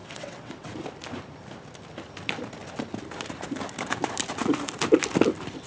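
Hoofbeats of a colt loping in a sand round pen: irregular, soft strikes of hooves on loose dirt, with a few louder ones about four and a half seconds in.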